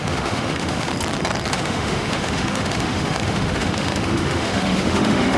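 Heavy rain roaring steadily, with raindrops ticking close by, mixed with the jet engines of a Southwest Boeing 737 rolling on a wet runway. The engine noise swells near the end.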